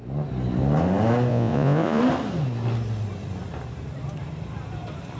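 Rally car engine revved, its pitch climbing with a wavering edge over about a second and a half, then falling back to a steady idle.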